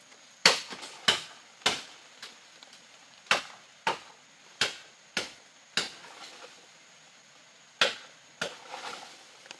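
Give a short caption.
Machete chopping into the base of a green bamboo culm.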